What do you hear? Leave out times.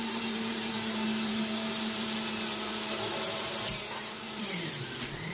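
Electric centrifugal juicer motor running with a steady whine while pineapple chunks are pushed down the feed chute.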